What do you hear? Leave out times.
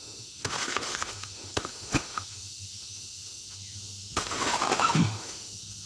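A steady high insect buzz, with two bursts of rustling and crunching of dry leaf litter.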